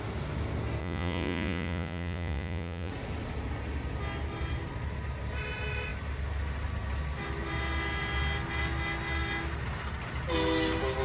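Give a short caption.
Convoy of semi trucks passing with diesel engines running and truck horns blasting again and again.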